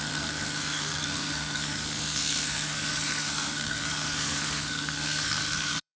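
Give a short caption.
1400 PSI pressure washer running steadily, its motor humming under the hiss of the water jet as it blasts dissolved dip off a car roof.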